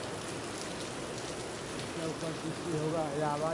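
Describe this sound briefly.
Steady rain falling, a continuous even hiss.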